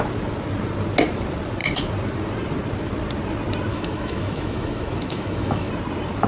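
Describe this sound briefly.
Glass spice jars knocking and clinking against each other and the granite countertop as they are put down and picked up.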